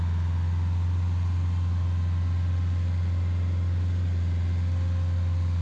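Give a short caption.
Rayco RG50 stump grinder's engine running steadily at a constant pitch, a loud low hum with no grinding impacts.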